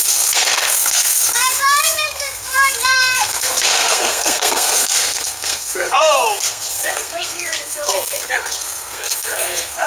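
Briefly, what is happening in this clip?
Armoured sword fight.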